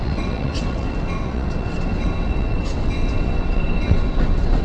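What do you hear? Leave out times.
MARC diesel locomotive running as it moves along the tracks.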